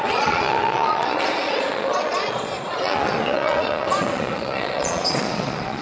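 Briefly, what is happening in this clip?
Basketball game in a large echoing gym.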